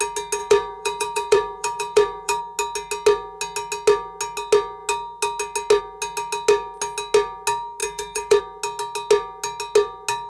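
Drum-kit cowbell played with a stick in the mambo bell pattern, a steady repeating rhythm with a strongly accented stroke about every 0.8 seconds. Strokes on the open end and the closed end give different ringing sounds.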